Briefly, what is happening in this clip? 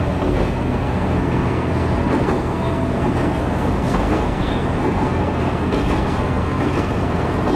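Kuma River Railway KT-500 diesel railcar running along the line: a steady engine drone under the rumble of the wheels on the rails, with a few faint clicks over rail joints.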